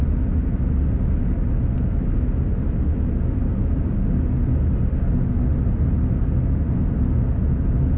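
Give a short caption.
Steady low rumble of a car driving on a wet road, heard from inside the cabin: tyre and engine noise.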